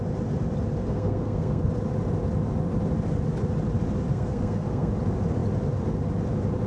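Road noise inside a moving vehicle's cabin at highway speed: a steady rumble of engine and tyres with a constant hum.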